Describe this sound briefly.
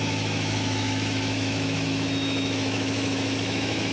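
Mahindra Yuvo 575 tractor's diesel engine running at a steady speed, driving the Bull backhoe's hydraulics as the bucket digs into the earth bank, its note swelling and easing slightly with the load.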